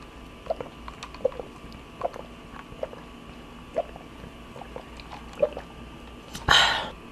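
A person drinking through a straw, swallowing in soft gulps about once every three-quarters of a second, then a loud breath out about six and a half seconds in after the straw leaves her lips.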